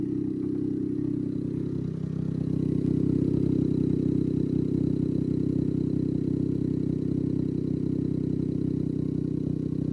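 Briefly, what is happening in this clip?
2015 Smart Fortwo's 1.0-litre three-cylinder engine idling steadily.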